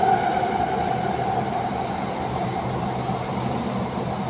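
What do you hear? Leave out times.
Metro train running through a tunnel, heard from inside the front car.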